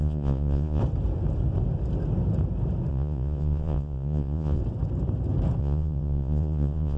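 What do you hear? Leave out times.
A car driving on a dirt road makes a steady low rumble of tyres and engine, with scattered light clicks and knocks over the uneven surface.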